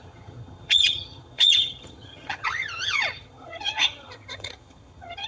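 Indian ringneck parakeets calling. Two loud, sharp screeches come about a second apart near the start, then a warbling call that wavers up and down in pitch, then softer chatter.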